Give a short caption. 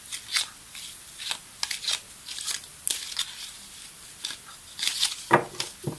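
A deck of oracle cards shuffled by hand: quiet, irregular snaps and slaps of the cards sliding against each other.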